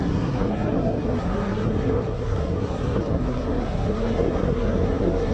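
Vespa S125 scooter's single-cylinder engine running at a steady cruising speed, under heavy wind rush on the microphone. A steady whine comes in about a second in and holds.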